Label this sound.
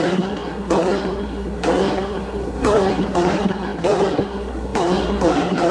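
gunfire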